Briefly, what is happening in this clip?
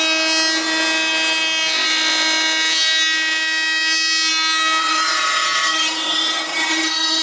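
Router table motor running at full speed with a steady high whine, its flush trim bit cutting solid Blackwood along an MDF template. The cutting noise swells and eases as the panel is fed.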